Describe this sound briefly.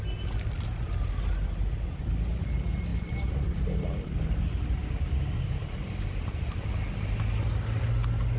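Wind rumbling on the microphone and street traffic noise, heard from an open horse-drawn carriage as it moves.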